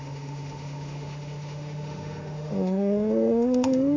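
A boat engine hums steadily at a low pitch. A little under three seconds in, a motor revs up and its pitch climbs steadily until the end.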